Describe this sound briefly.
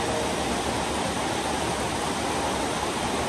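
Steady rain falling: a dense, even hiss with no break.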